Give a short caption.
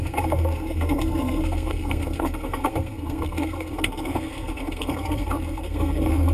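Fishing boat at sea.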